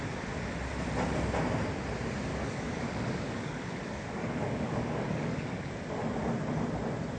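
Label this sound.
train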